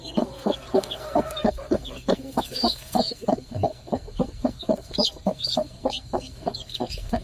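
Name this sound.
chicken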